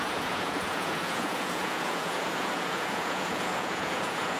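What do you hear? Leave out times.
English Electric Class 55 Deltic locomotive hauling a train on one of its two Napier Deltic engines, heard from just behind it: a steady mix of engine and wheels on rail, with faint high squeals here and there.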